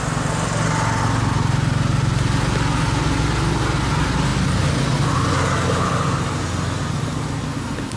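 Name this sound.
vehicle engine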